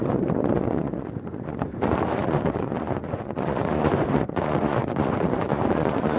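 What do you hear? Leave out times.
Wind buffeting the microphone over the rumble and crunch of travel along a bumpy gravel road, with many small sharp clicks.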